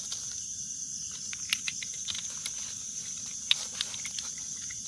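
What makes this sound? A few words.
insects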